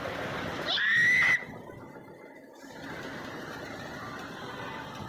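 Steady fairground din with a short, loud rising shriek about a second in.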